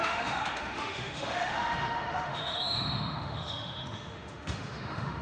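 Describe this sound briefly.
Volleyball gym ambience in a large echoing hall: indistinct voices of players and onlookers, with a volleyball bouncing on the court floor and a few sharp hits.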